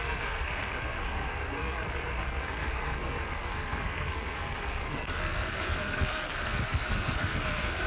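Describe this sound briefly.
WPL B16 RC 6x6 truck's electric motor and gearbox whining steadily as it drives under load, over a constant low rumble.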